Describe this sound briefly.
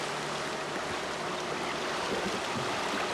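Floodwater rushing and washing across a flooded street, a loud, steady wash of water noise.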